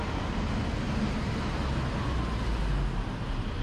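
Road traffic noise: a steady rumble of passing vehicle engines and tyres, heaviest in the low end.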